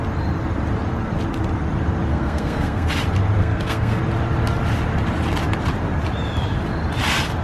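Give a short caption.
Steady low outdoor background rumble, of the kind distant road traffic makes.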